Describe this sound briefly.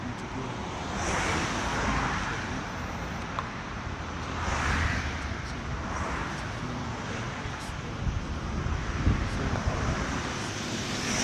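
Roadside traffic: cars and other motor vehicles passing along a paved road one after another in several swells.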